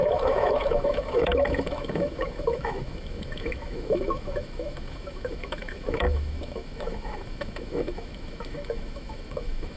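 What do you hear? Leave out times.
Muffled underwater sound from a camera in a waterproof housing.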